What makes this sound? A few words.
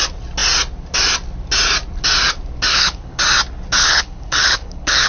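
spray can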